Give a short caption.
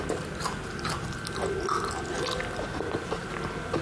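A person chewing a large bite of a matcha sweet close to the microphone, with irregular crunches spread through the chewing.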